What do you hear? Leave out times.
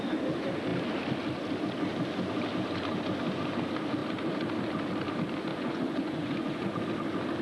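Motorboat engine running steadily at cruising speed, with water noise.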